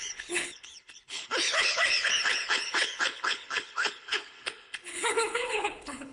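A woman laughing: a rapid string of short laughs, about five a second, starting about one and a half seconds in and trailing off near the end.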